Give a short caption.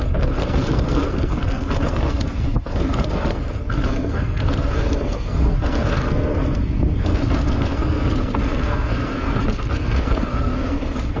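Mountain bike descending dry dirt singletrack, heard from a bar-mounted camera: the tyres rumble and crunch over loose dirt and rocks, with the rattle and knock of the bike over bumps and wind on the microphone.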